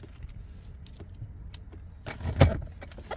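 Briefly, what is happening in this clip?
Milwaukee cordless electric ratchet with an extension and socket whirring in three runs, a short one, a long one and a medium one, driving in the bolts of a lower dash trim panel. The long run winds down in pitch as the motor stops.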